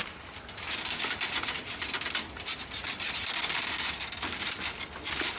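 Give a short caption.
Thin metal wire being handled and wound around a bamboo cane.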